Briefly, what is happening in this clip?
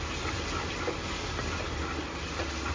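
Sliced onions sizzling in hot oil in a pressure cooker while a spatula stirs them, with small scrapes and taps of the spatula against the pan.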